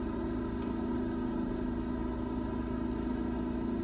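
Steady motor hum at a constant pitch, unchanging throughout.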